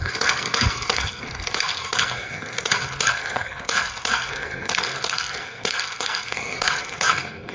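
BB gun firing shots in quick succession, about three a second, the BBs smacking into a paper target and the woodpile it rests against.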